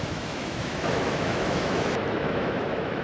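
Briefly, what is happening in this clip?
Steady rushing of Niagara Falls' water plunging over the brink into the gorge.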